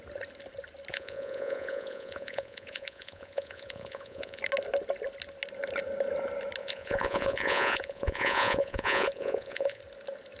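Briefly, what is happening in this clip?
Muffled underwater water sound from a submerged camera over a shallow reef.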